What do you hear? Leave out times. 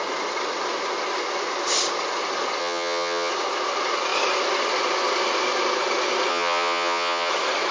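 DD51 diesel-hydraulic locomotive's twin V12 diesel engines running close by, a steady drone.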